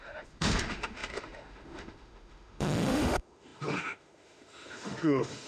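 A loud crash about half a second in, followed by clattering, like something breaking. A short burst of hiss follows, then a voice near the end.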